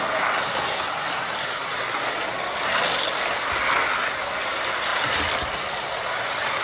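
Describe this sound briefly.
Electric toy slot cars running around a plastic slot-car track, a steady whir of small motors and wheels in the track slots that swells slightly a few times as the cars pass.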